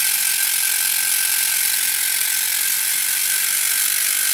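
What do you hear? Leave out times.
Electromechanical six-digit counter of a vintage aircraft fatigue consumption indicator stepping rapidly under a pulsed test signal, a fast, steady mechanical chatter that keeps an even pace throughout.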